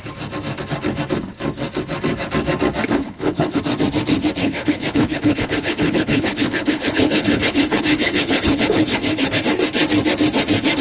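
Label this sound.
saw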